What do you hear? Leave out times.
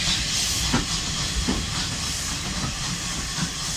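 Steam locomotive 34092 City of Wells, a Bulleid West Country class Pacific, working a train, heard from an open carriage window: fast regular exhaust beats and steam hiss over the rumble of the coaches on the rails.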